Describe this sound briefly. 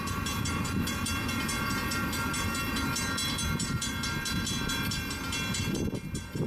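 Double-stack intermodal freight cars rolling past close by, a steady loud rumble of steel wheels on rail.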